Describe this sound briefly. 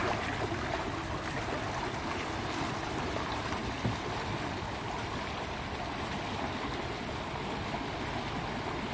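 Steady rush of lapping, churning water with outdoor noise.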